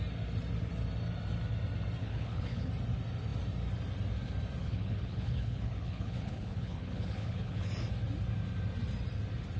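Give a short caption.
Vehicle engines running with a steady low rumble.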